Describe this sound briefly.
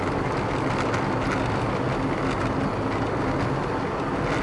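Car driving along a city street: steady engine and tyre noise.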